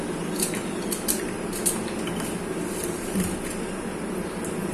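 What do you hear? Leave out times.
A kitchen knife cutting garlic on a chopping board: about a dozen light, irregular knife clicks spread out over a faint steady hum.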